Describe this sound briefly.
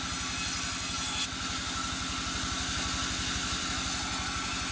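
Sawmill bandsaw running and cutting soft albasia (sengon) timber: a loud, steady machine drone with a high whine over it, while the hiss of the blade in the wood rises and falls a few times.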